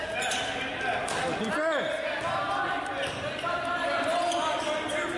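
Sounds of a basketball game in a gym: the ball bouncing on the hardwood court and sneakers squeaking, with players' and spectators' voices calling out over the echoing hall. A sharp squeak rises and falls about one and a half seconds in.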